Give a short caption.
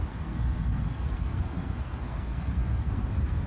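Steady road-traffic rumble.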